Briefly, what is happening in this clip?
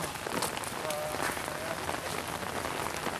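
Steady rain falling, an even hiss dotted with many small ticks of close drops.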